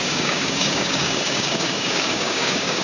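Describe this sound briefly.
Class 42 Warship diesel-hydraulic locomotive D821 running under power, its twin Maybach engines giving a steady low drone over a strong rush of wind and wheel noise from alongside the moving train.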